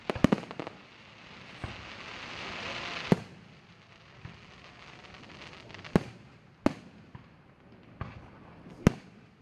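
Aerial fireworks shells bursting with sharp bangs: a quick cluster of three about half a second in, then single bangs every second or so. A hiss swells for about two seconds before the bang near the middle.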